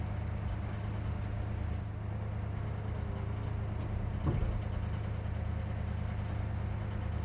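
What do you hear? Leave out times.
1957 Ford Fairlane 500 Skyliner engine idling steadily in neutral.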